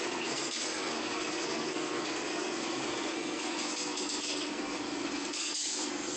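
Inside a 1999 Nova Bus LFS transit bus under way: a steady drivetrain whine at one held pitch over road noise and the roof air-conditioning fans on full blast. Short rattles sound at the start and again near the end.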